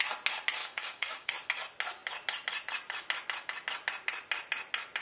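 A homemade scraper with a burred razor-knife blade scraping the old finish off a rosewood plane tote in quick, even, back-and-forth strokes, about seven a second.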